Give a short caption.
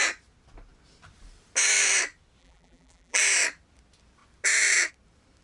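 Hooded crow fledgling cawing.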